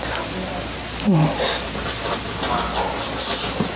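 A pen scratching on paper in a quick run of short strokes through the second half, the strokes growing louder near the end. A woman's brief low "hmm" about a second in is the loudest sound.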